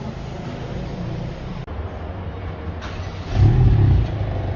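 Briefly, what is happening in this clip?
Hyundai i20 N's 1.6-litre turbocharged four-cylinder engine and exhaust heard from behind the car as it pulls away slowly.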